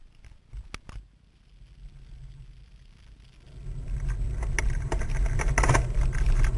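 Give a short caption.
Clattering knocks and rattles as a mountain bike with a GoPro camera mounted on its front fork is handled and moved.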